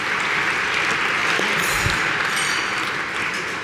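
Audience applauding, faint and steady, heard through the podium microphone in a large hall.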